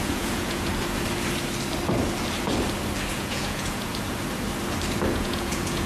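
A room's steady low hum, broken by three short, light knocks about one and a half, two and a half and five seconds in.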